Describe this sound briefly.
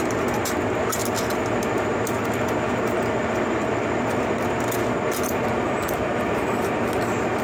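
Light metallic clicks and taps from hands and tools working at the valve gear of a Suzuki DR-Z125's single-cylinder head, scattered throughout with a few sharper clicks.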